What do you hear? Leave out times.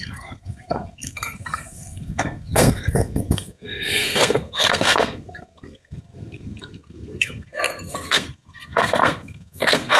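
Eating pakhala by hand from steel bowls: scattered clinks and scrapes of the bowls, the hand mixing and scooping the watery rice, and chewing, in short irregular bursts.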